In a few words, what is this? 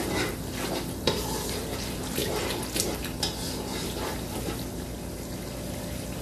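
stirring spoon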